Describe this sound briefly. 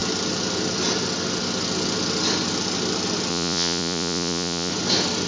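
A small engine running steadily throughout.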